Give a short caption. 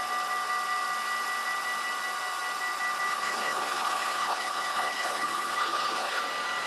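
Level-crossing warning bells ringing with rapid, even strikes while the barriers rise, the signal that the crossing is clearing.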